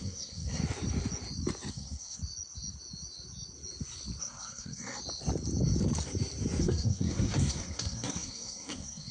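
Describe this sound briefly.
A steady, high insect chirring runs throughout. Over it come scuffs, clicks and knocks of footsteps and hands on rough stone as someone climbs over rubble, with a few louder low, muffled bursts.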